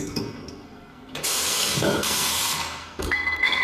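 Two short bursts of hissing from the bottling equipment, each about half a second, then glass wine bottles clinking together several times near the end.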